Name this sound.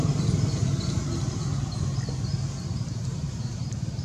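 vehicle engine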